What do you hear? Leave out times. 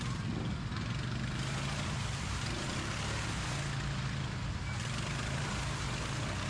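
ATV engine running steadily under a broad, loud hiss.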